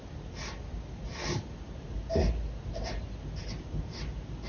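Pencil tracing lines on paper: about seven short, separate strokes, faint, the strongest a little over two seconds in.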